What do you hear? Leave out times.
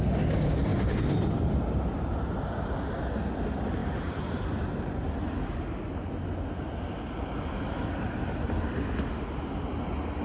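Cessna Citation Latitude's twin rear-mounted turbofan engines running with a steady low rumble.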